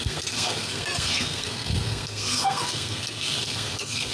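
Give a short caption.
Fried baby potatoes sizzling in a thick spice masala in a metal karahi while a spatula stirs them, with irregular scrapes against the pan. It is the koshano stage, the potatoes being stir-fried in the spice paste.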